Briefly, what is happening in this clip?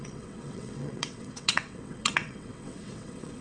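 Wooden spoon knocking against an enamelled wok while grated garlic goes into the oil: a few light clicks.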